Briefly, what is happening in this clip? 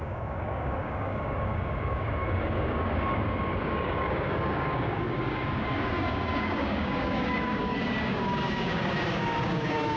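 Boeing 777-300ER's twin GE90-115B turbofans at climb power just after takeoff, passing overhead.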